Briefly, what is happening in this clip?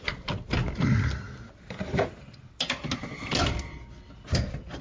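A screwdriver prying and knocking at a truck alternator to work it free of its mounting bracket: irregular metal clicks, knocks and scrapes.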